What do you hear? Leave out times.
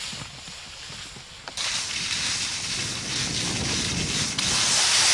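Rushing noise of skiing downhill.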